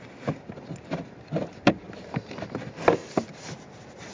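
Heater blower motor and its plastic fan cage knocking and scraping against the blower housing as it is pushed and worked up into place by hand: a string of irregular clicks and knocks, the sharpest about two and three seconds in.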